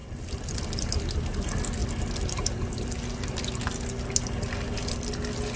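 Thin stream of tap water running into a sink and over a halved leek as it is rinsed clean of sand, steady with small splashes and drips.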